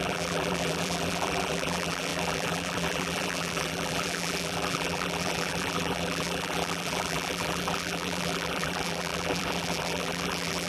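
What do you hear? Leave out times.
Boeing 737-800's CFM56-7B jet engines running steadily at idle, a loud even rush of noise.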